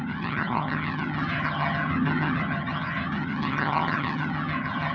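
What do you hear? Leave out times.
Dense, loud droning noise from an experimental noise track, swept by a flanger effect.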